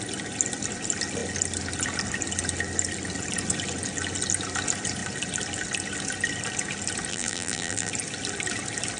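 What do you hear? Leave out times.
Aquarium filter and air bubbles splashing at the water's surface: a steady trickling and bubbling with many small pops.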